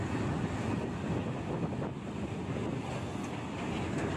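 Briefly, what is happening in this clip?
A heavy freight train of BOXNHL open wagons, hauled by a WAG-12 electric locomotive, running past close by at speed.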